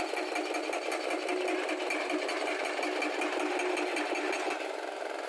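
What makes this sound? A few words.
hydraulic breaker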